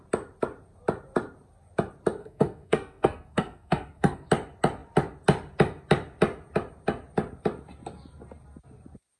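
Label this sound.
wood striking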